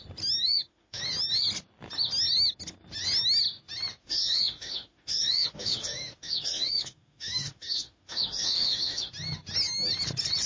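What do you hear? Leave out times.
Recorded sunbird calls played as a bird lure, agitated sogon and kolibri ninja calls mixed together.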